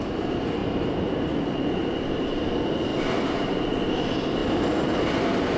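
Subway train running through the station below, a steady rumble with a thin high whine over it, growing gradually louder.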